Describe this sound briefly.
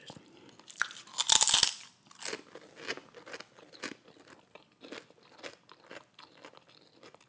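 Close-miked crunching and chewing of potato chips and a grilled cheese sub, an irregular stream of crisp crackles.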